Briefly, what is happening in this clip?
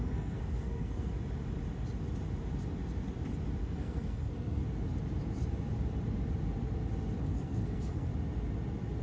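Airbus A321 cabin noise during descent: a steady, loud rush of air and engine with a faint engine hum whose pitch drifts slowly.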